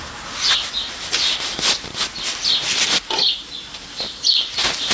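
Irregular sharp clicks and knocks of hands and tools working at the underside of a tractor, with short high chirps of small birds in between.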